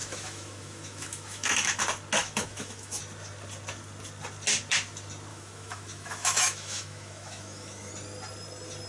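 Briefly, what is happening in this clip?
Irregular metallic clicks and clatters as the parts of a small 1929 Meccano model steam engine are handled and set in place, some single, some in quick bunches.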